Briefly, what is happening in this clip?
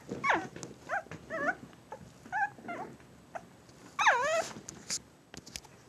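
Puppies yipping and squealing as they play-fight: a string of short, high calls that fall in pitch.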